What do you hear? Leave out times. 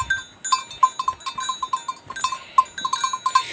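Small metal bells on a yoked pair of plough oxen clinking in a rapid, uneven run of short pings as the team walks.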